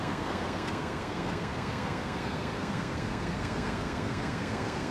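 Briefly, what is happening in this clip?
Ocean surf breaking and washing in foam over a rocky shore ledge: a steady, loud rush of water.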